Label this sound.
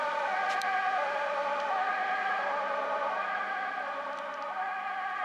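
siren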